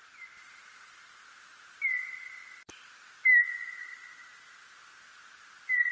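Birdlike noctule bat calls, brought down to an audible whistle-like pitch: four short calls, each a quick drop in pitch into a steady tone that fades away over about a second, the third the loudest, over a faint hiss. A brief click about two and a half seconds in.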